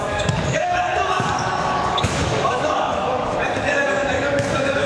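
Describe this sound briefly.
Futsal ball being kicked and bouncing on a wooden sports-hall floor, echoing in the large hall. Players and spectators call out in the background.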